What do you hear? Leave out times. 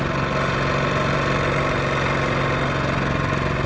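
Single-cylinder diesel engines of Kubota two-wheel walk-behind tractors running steadily under load with a knocking chug, hauling loaded rice trailers through deep mud.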